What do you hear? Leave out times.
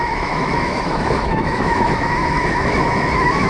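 Stark Varg electric dirt bike under way.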